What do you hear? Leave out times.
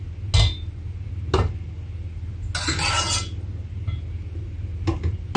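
Metal spoon scraping and clinking against a stainless steel pot while scooping out rosemary sprigs: several short scrapes with sharp clinks in between.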